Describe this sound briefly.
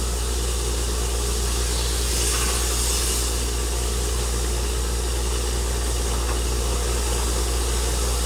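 Truck-mounted borewell drilling rig running steadily with a low engine hum, with two brief hissing bursts.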